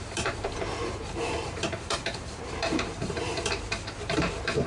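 Light, irregular clicks and taps from hands working on an amplifier circuit board fixed to a hardboard record-player motor board, as wires and small parts are handled and pressed into place.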